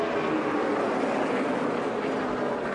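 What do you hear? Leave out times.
Race truck engines running at speed over a broad track and crowd roar, heard through the TV broadcast.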